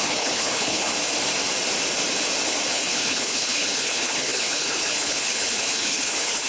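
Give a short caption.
Steady steam hiss from Furness Railway No 20, an 1863 Sharp Stewart steam locomotive standing with steam escaping around its cylinders.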